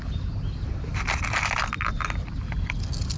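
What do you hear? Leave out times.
Hard fishing lures being handled in an open plastic tackle box.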